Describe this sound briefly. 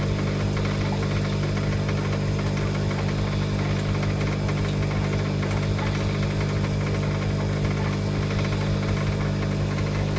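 Steady low electrical hum of an aquarium pump, made of several even tones that do not change.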